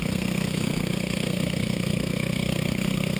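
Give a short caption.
Onboard sound of a racing go-kart's small engine running hard and steadily at speed, its pitch wavering slightly through the corners.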